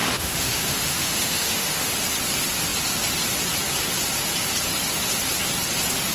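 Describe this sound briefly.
Heavy rain falling steadily, an even wash of drops.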